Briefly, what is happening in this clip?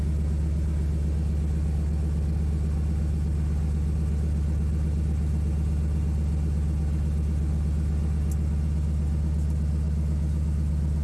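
Light seaplane's engine and propeller running at steady power as it taxis on the water: a constant low drone heard from inside the cabin.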